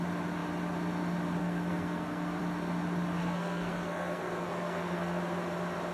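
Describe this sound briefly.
Steady low electrical hum over an even hiss of background noise.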